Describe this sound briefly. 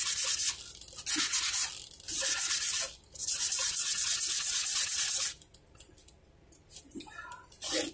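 A 320-grit abrasive pad rubbed back and forth over a mandolin's metal frets, in runs of scratchy strokes broken by short pauses.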